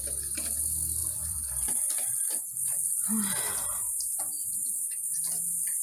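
A dog eating from a bowl, small irregular clicks of chewing and crunching, over a steady high chirring of crickets. About three and a half seconds in comes one brief low voice-like sound.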